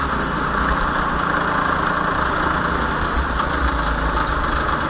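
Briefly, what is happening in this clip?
Racing go-kart running at speed, a steady drone throughout.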